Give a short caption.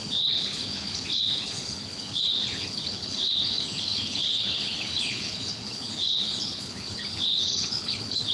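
Nature ambience of birds and insects.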